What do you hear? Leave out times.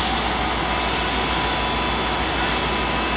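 A Class 175 diesel multiple unit's engines running as it pulls away from the platform, a low rumble that slowly fades.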